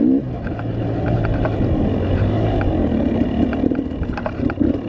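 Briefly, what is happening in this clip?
Dirt bike engine revving up and down with the throttle as it is ridden over rough trail, with scattered clattering knocks from the bike over the terrain.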